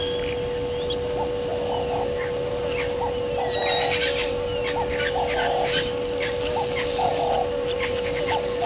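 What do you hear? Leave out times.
Bush ambience of animal calls.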